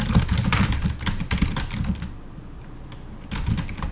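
Typing on a computer keyboard: a quick run of keystrokes for about two seconds, a short pause, then a few more keys near the end.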